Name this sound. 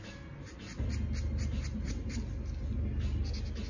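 nail buffer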